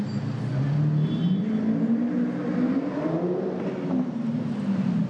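Twin-turbo V12 of a Mansory Carbonado Apertos supercar running low in traffic, then revving: its pitch climbs over about two seconds and falls back just past the middle.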